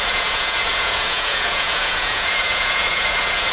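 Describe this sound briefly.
A drill spinning a cylinder hone in a bore of a small-block Chevy 400 cast-iron engine block, scouring the rust-pitted cylinder wall to break the glaze.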